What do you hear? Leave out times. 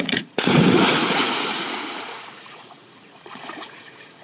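A German shepherd jumping into a pond: a few sharp knocks.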